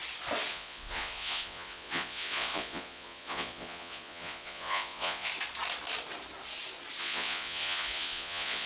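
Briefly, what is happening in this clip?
Irregular rustling, rubbing and clicking of hands handling a new LED TV and its plastic packaging, with short crinkly bursts and sharp taps throughout.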